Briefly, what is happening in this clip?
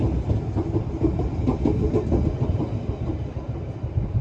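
London Underground Rail Adhesion Train, a converted D78 stock unit, running along the platform: a steady rumble of wheels and clacking over the rail joints.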